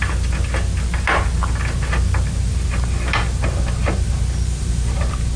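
Scattered small clicks and ticks from a screwdriver turning a terminal screw on a Honeywell VISTA-21iP alarm panel's terminal strip as a wire is landed, over a steady low hum.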